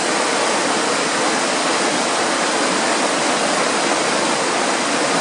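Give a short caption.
Mountain stream running steadily: an even, unbroken wash of water noise.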